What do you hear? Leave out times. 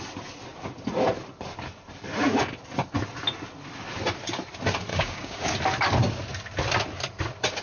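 Camping gear being set down on a felt-covered log bed: scattered light knocks, clinks and rustles from a titanium pot, a wooden kuksa cup and small containers.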